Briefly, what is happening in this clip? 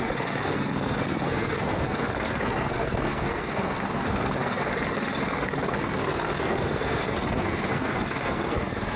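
Boeing AH-64 Apache helicopter running on the ground, its twin turboshaft engines and four-blade main rotor turning steadily.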